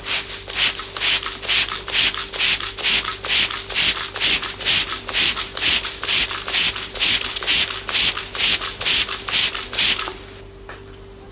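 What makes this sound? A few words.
spray bottle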